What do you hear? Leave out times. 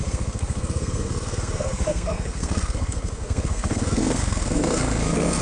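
Trials motorcycle engine running at low speed, heard close up from the rider's own bike.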